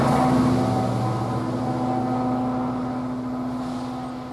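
Rear distributed-power BNSF diesel locomotive of an empty coal train passing with its engine running a steady drone, then fading away as it moves off down the track.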